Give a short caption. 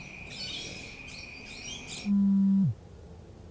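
Smartphone vibrating for an incoming call as it lies on a rug.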